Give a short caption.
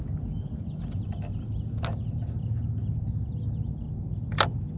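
Steady high-pitched insect chorus over a low outdoor rumble, with a handful of sharp clicks scattered through.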